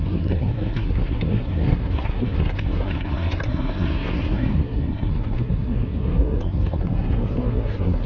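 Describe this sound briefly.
Wind buffeting the microphone of a camera on a moving mountain bike, with a steady low rumble and many small clicks and rattles from the bike on rough ground.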